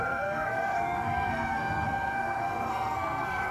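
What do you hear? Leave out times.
Several fire truck sirens wailing at once, their rising and falling pitches overlapping over a few steady held tones.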